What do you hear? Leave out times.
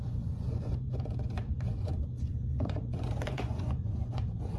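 Felt-tip marker scratching around a car speaker on an HDPE plastic board as its outline is traced, with a few light clicks and knocks from the speaker and marker being handled. A low steady hum runs underneath.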